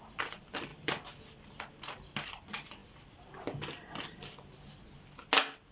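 A deck of oracle cards being shuffled by hand: a string of short, irregular card slaps and swishes, with the sharpest snap about five and a half seconds in.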